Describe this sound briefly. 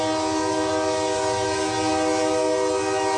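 Diesel freight locomotive's multi-chime air horn blowing one long unbroken blast over the low rumble of the locomotives, getting a little louder as the train approaches.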